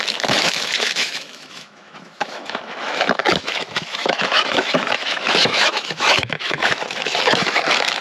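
A cardboard trading-card blaster box and its plastic wrapping being torn open and handled, with dense crinkling and crackling and a short lull about one and a half seconds in.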